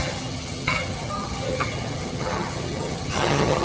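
Food sizzling, a steady hiss, with a louder rush of it near the end.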